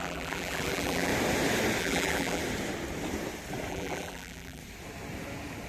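Sea surf washing up the beach and drawing back, swelling to a peak about one and a half seconds in and then dying away.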